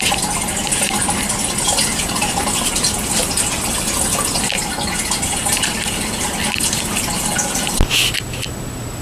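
Aquarium filter water trickling into the tank, a steady hiss with scattered drips and small splashes. About seven and a half seconds in it cuts off to a quieter room with a faint low hum.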